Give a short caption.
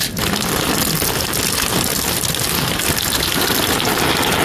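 Water splashing and pattering onto leaves and soil, a steady hiss of falling water with scattered drips.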